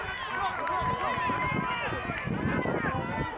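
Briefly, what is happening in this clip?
Many overlapping voices of rugby players and sideline spectators shouting and calling across the field.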